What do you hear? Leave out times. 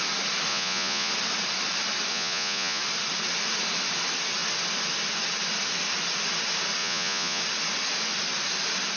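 Atlas Copco ZT110 two-stage oil-free screw air compressor running, a loud, steady hiss of rushing air over a faint machine hum, unchanging throughout. The controller reads about 7 bar at the compressor outlet and shows the machine loaded, so it is compressing air.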